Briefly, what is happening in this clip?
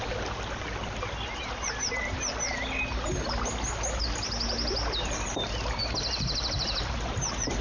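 Many small birds chirping and trilling in quick repeated phrases over a steady hiss like running water, with a few faint knocks.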